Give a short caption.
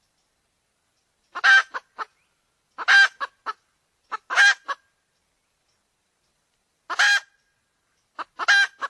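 Red junglefowl hen calling.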